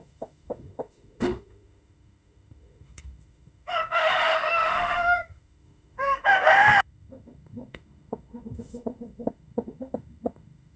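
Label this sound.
rooster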